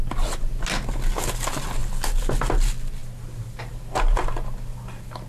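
A cardboard trading-card box being opened and a hard plastic-cased card taken out by hand: irregular rustles, scrapes and short clicks, with a couple of sharper taps about a second in and near four and a half seconds in.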